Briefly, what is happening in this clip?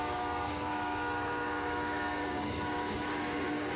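Amtrak GE Genesis diesel locomotive's multi-note air horn blowing as the train comes through at speed.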